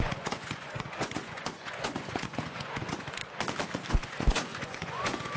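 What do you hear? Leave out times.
Black-powder muzzle-loading muskets firing along a line, many shooters at once.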